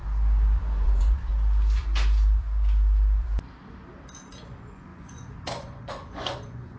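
A heavy low rumble that cuts off suddenly about three and a half seconds in, then metal clicks and clinks of tools and parts being handled at the small engine mounted on the mini bike frame.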